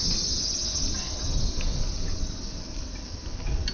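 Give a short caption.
A chorus of summer cicadas buzzing in the trees.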